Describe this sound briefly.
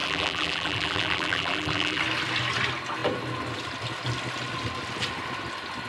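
Kitchen tap running in a steady stream into a plastic colander in a stainless-steel sink while food is rinsed by hand under it.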